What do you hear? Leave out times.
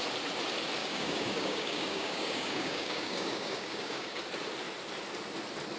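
Heavy rain pouring down in a steady rush.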